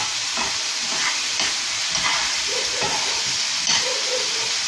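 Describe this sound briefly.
Zucchini, onion and sausage frying in a pan with a steady sizzling hiss while being stirred; the utensil knocks against the pan in a scatter of short clicks.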